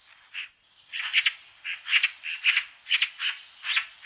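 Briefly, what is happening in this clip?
Magpies chattering: fast, dry rattling calls.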